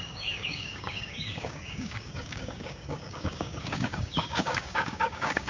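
Dogs panting while they sniff through leafy undergrowth. Short crackles and rustles of leaves and twigs come more often from about three and a half seconds in.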